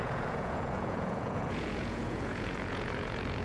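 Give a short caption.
Heavy transport helicopter running on the ground, a steady loud wash of turbine and rotor noise.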